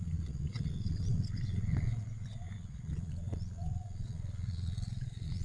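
A continuous low rumble close to the microphone with a rapid flutter, loudest about one and a half seconds in, with a few faint clicks and two short faint chirps in the middle.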